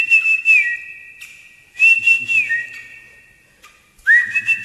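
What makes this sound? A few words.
bird call recording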